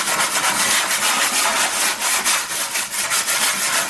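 A dishwasher tablet scrubbed rapidly back and forth over the greasy floor of an oven, making loud, continuous gritty rubbing strokes.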